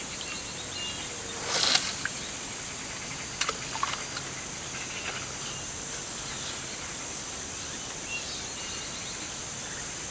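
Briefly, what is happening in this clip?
Outdoor river ambience: scattered short bird chirps over a steady high-pitched hiss.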